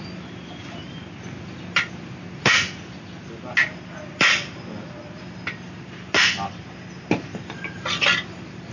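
Sharp metal-on-metal knocks, about seven at uneven intervals with two or three loud ones ringing briefly, as a steel pipe is rammed down over a motorcycle's steering stem to drive the bearing home.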